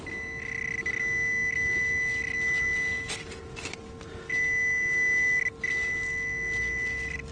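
Handheld metal-detecting pinpointer giving a steady high-pitched beep tone that sounds for stretches of one to several seconds and cuts out briefly between them, as its tip is probed through wet pebbles and sand: it is picking up a buried metal target.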